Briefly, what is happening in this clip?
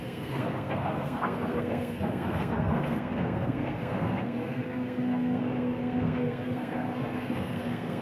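Sany hydraulic excavator's diesel engine and hydraulics running under load, heard from the operator's cab, with a steady whine.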